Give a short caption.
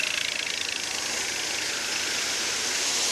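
Massey Ferguson 240 tractor's three-cylinder diesel running steadily under load, driving a belt-powered threshing machine; the thresher's drum whirs loudly as mustard stalks are fed through it.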